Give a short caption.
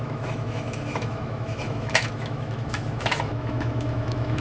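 Irregular light clicks and scrapes of a utility knife being worked against an RV wall panel.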